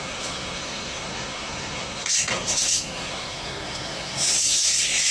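Air hissing from a grain truck's air brakes: a few short sharp hisses about two seconds in, then a longer loud hiss near the end, over a steady engine hum.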